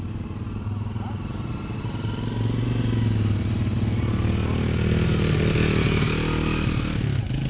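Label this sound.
motorcycle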